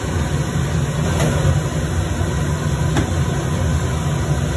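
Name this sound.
hot oil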